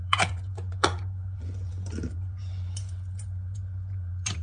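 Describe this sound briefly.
Steady low electrical hum with scattered clicks and taps of bowls, bottles and utensils being handled on a kitchen counter.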